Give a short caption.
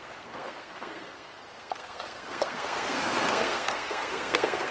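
Sea water washing and splashing, with many small splashes.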